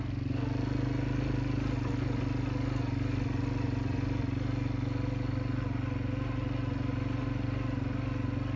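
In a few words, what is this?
ATV engine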